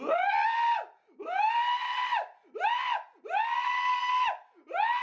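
A high-pitched voice giving five long, wordless cries in a row. Each slides up into a held high note and then drops away.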